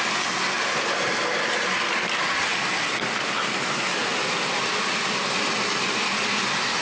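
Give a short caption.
Model railway train running on the track.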